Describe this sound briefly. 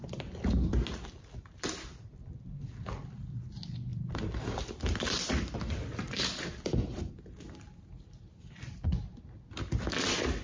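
Glossy slime being stretched, pulled apart and squeezed by hand, giving irregular clusters of small sticky crackles.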